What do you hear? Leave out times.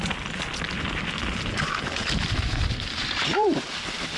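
Mountain bike riding fast down a rough, gravelly trail: tyre and frame rumble with rattles and clicks from the bumps.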